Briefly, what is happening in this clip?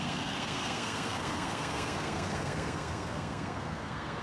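Road traffic.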